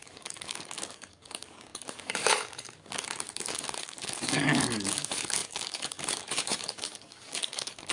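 Crinkly foil bag of Lay's potato chips being shaken and crumpled as the chips are emptied out onto a plate, with sharp crackles throughout and one loud crackle about a third of the way in.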